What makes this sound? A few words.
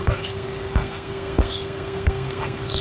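clicks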